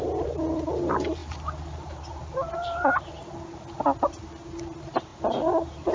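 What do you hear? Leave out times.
Backyard chickens clucking softly in short calls while they feed close by, with many sharp taps of beaks pecking bread and grit off the dirt.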